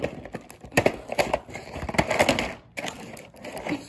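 Toy packaging being pulled open by hand: irregular crinkling, crackling and snapping, loudest a little past the middle.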